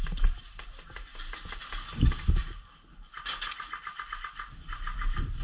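Airsoft guns firing in a rapid, even rattle of clicks, most dense for about a second and a half past the middle, over scattered clicks and scuffs. Two dull thumps a little before the middle are the loudest sounds.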